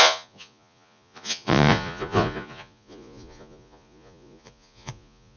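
Handling noise from a phone and a strip of clear tape. There is a short hiss under half a second in, then a thump with a tearing crackle about one and a half seconds in, and faint small clicks after that.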